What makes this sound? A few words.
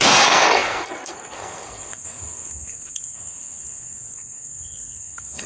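pistol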